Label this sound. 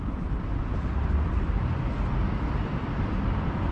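road traffic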